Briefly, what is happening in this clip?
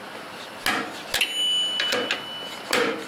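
Hammer striking a steel drift rod to drive a steering-head bearing race out of the frame neck.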